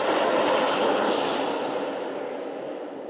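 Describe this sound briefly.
Twin 120 mm Schübeler electric ducted fans of a large RC Airbus A350 model running at high power on the takeoff roll, a rushing roar with a high steady whine.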